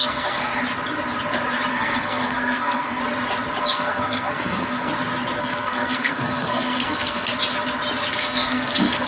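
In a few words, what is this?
hose spray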